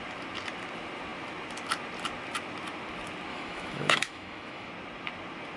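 Small scattered metal clicks and ticks of a T6 Torx screwdriver backing the side mounting screws out of a 2.5-inch laptop hard drive, with one louder knock about four seconds in.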